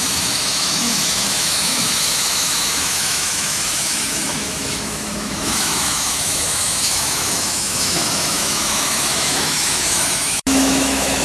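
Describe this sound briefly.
Carpet-cleaning extraction wand drawing air and water up from the carpet, a steady rushing hiss.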